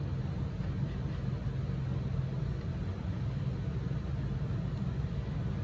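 Steady low rumble with no sneeze, breath or other distinct sound standing out.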